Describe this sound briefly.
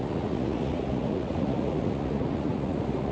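North Sea surf on a sandy beach: a steady rush of breaking waves, swelling a little now and then.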